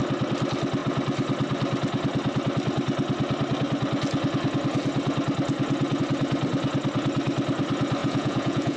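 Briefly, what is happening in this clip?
Small engine of a motorized outrigger fishing boat running steadily under way, a loud, rapid, even beat that holds unchanged throughout.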